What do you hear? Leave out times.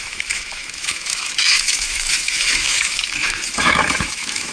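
Crunching and scraping of snow with rustling of clothing and climbing gear as a climber moves through deep snow, in irregular bunches of louder crunches separated by quieter stretches.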